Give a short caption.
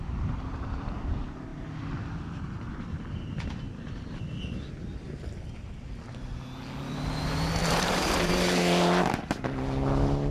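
Mitsubishi Lancer Evo VI rally car's turbocharged four-cylinder engine on full throttle along a gravel stage.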